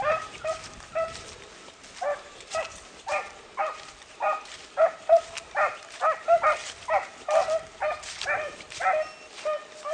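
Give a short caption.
Beagle hounds baying on a rabbit's trail.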